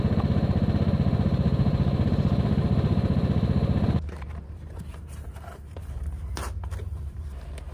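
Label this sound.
scooter engine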